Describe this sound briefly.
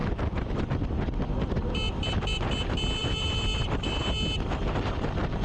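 Motorcycle engine running at a steady cruise under heavy wind buffeting on the microphone.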